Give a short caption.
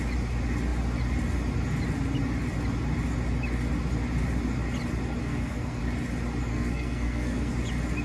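Steady low hum and rumble with no change, with faint scattered high ticks now and then.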